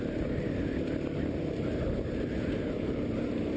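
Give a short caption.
Off-road dirt bike engine running at close range as the bike rides a trail, its pitch rising and falling with the throttle.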